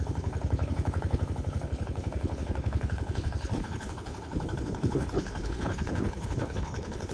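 A mid-sized engine running at a steady idle with a fast, even chug, louder for the first half and fading about three and a half seconds in.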